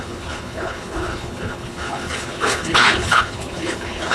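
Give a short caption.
A Belgian Malinois panting in quick, irregular short breaths, with some whimpering.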